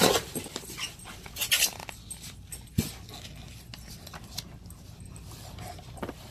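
Dogs moving and sniffing about close by, with scattered light clicks and rustles, among them the paper pages of an instruction manual being turned.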